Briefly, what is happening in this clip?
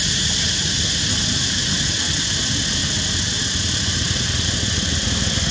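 Chorus of insects making a steady, high-pitched drone without a break, in several overlapping bands.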